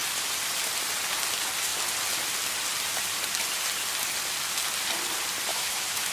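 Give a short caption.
Steady rain falling, an even hiss dotted with many small drop ticks.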